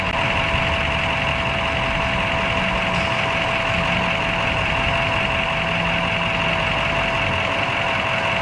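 Fire trucks' diesel engines idling: a steady running drone with a thin, steady whine held over it.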